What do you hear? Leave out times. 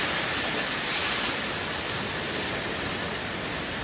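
Steady surf and wind noise on a beach, with small birds repeatedly giving short, high whistled calls that arch up and fall away.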